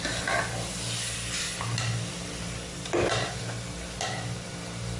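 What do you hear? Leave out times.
Raw chicken pieces sizzling in hot oil in a stainless steel pot as a metal spatula stirs them.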